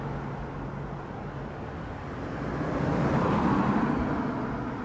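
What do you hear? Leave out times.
Road traffic.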